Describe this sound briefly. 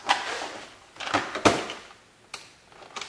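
Hands handling cables and fittings in a plastic watertight box: scattered, irregular light clicks, taps and knocks.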